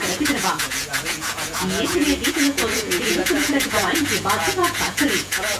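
Hand sanding of a carved wooden elephant's body: sandpaper rubbed quickly back and forth over the wood, several scratchy strokes a second, smoothing the surface in the finishing stage.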